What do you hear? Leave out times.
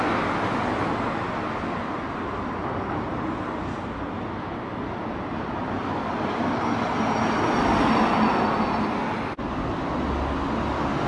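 Road traffic on an elevated spiral ramp: cars and trucks driving past, their noise swelling and fading.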